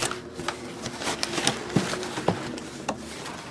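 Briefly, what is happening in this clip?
Packing paper and plastic wrap crinkling and rustling as a plastic-wrapped bag is worked out of a cardboard shipping box, with cardboard flaps scraping.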